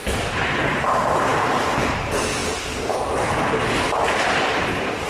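Bowling alley noise: balls rolling on the lanes with thuds of ball and pin impacts, and a sharp thud about two-thirds of half a second in.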